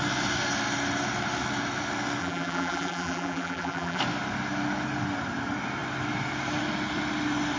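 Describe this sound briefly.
Cat 312C L hydraulic excavator digging: its diesel engine runs steadily under load, with a hydraulic tone that rises and falls as the boom and bucket work. About six sharp metal clanks punctuate it.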